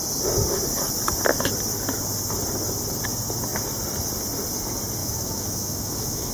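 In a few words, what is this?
insects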